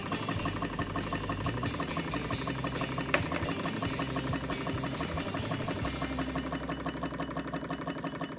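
Empire B-38 toy hot air (Stirling) engine running steadily on its new electric heater, its piston, crank and flywheel making a rapid, even mechanical clatter. A single sharp click comes about three seconds in.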